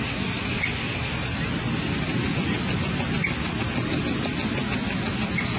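Steady hiss and low rumble from the nest camera's microphone, with three brief high chirps or ticks: about a second in, midway, and near the end.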